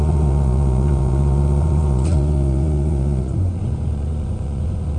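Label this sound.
excavator engine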